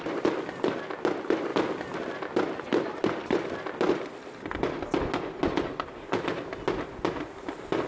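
Aerial fireworks bursting in quick succession: sharp bangs at about three a second, each with a short echo.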